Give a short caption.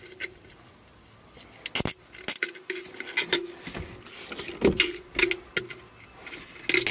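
Black plastic cable ties being handled and threaded through the mounting tab of a metal inline exhaust fan, with irregular clicks and knocks against the fan's housing, which rings briefly after several of them.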